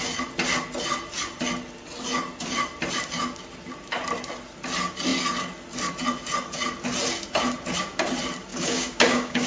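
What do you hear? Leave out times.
Spatula stirring and scraping poppy seeds roasting in ghee across a non-stick frying pan: a quick, irregular run of scrapes and light taps against the pan.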